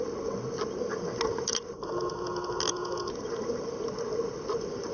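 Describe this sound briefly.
Underwater ambience picked up by a camera during a reef dive: a steady low hum and hiss with scattered sharp clicks and crackling. It starts abruptly just after the opening.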